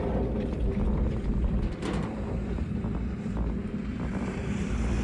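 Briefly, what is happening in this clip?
Riding a Riblet fixed-grip double chairlift: a steady rumble and hiss of wind and motion noise on the microphone.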